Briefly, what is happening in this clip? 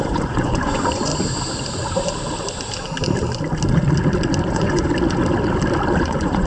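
Scuba diver breathing through a regulator underwater.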